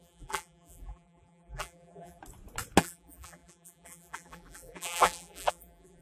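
Handling noise: scattered clicks, taps and crinkly rustles of clear plastic jewellery boxes and packets being moved about on a counter, with two sharper knocks about two and a half and four and a half seconds in.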